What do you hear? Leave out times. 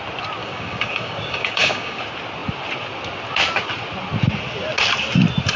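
Machete blade chopping into the base of a green bamboo stalk.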